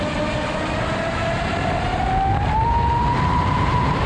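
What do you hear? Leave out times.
Pro Boat Zelos 36 RC catamaran's twin brushless electric motors whining under power as the boat accelerates to about 30 mph.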